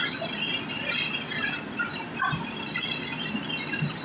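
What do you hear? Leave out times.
Shredded chicken sizzling faintly in a frying pan, with a few light clinks of a spatula and bowl.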